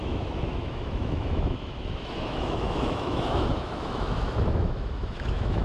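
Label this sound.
surf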